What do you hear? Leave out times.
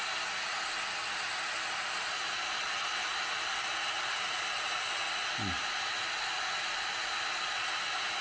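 1800-watt heat gun running on its full setting: a steady blowing rush with a thin high whine, as it heats a solder-seal heat shrink connector.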